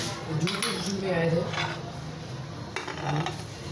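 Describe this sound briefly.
Scattered clinks and knocks of metal against a steel cooking pot as spices and cut tomatoes are added to raw mince and onions.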